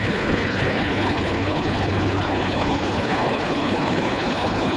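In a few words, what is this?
freight train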